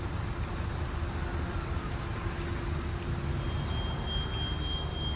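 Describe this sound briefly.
Steady low rumble with a light hiss of outdoor harbour ambience.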